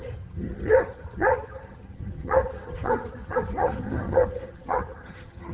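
A dog barking repeatedly: about eight short barks at uneven intervals.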